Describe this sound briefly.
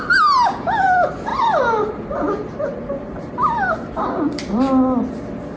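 Four-week-old Australian Labradoodle puppies whining and yelping.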